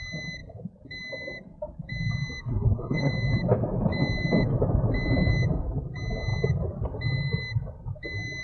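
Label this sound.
car warning beep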